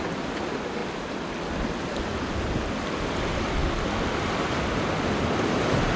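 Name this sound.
ocean surf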